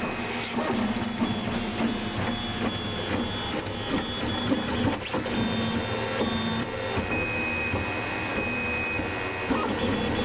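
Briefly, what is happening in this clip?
Printrbot Go Large V2 3D printer printing.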